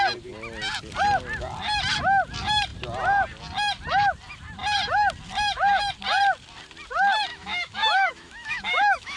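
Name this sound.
snow goose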